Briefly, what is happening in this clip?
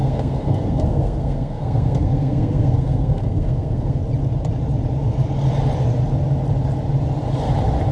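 Car engine and road noise heard from inside the cabin while driving, a steady low hum throughout.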